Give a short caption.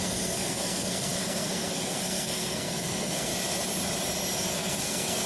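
Single-engine turbine helicopter running up on the pad.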